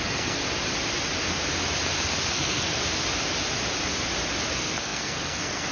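Steady rushing hiss of water from an infinity pool, spilling over its edge into the overflow channel.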